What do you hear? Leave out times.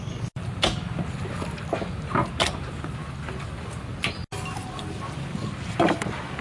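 Cleavers chopping raw pork on a wooden chopping block: irregular sharp knocks.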